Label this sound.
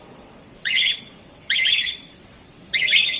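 cockatiel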